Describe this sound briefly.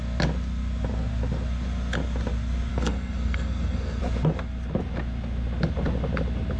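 Small scattered clicks and taps of a screwdriver against the plastic pulley and housing of a lawn mower recoil starter being fitted by hand.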